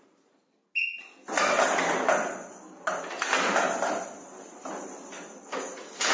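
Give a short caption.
A showdown rally: the rattling ball struck by the players' bats and knocking off the side walls of the wooden table in a string of sharp knocks, its metal beads rattling between hits.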